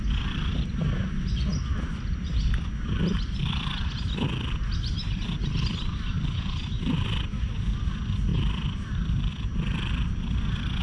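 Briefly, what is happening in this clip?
Tabby cat purring steadily while being stroked, a low continuous rumble.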